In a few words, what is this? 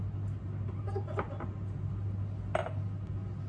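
glass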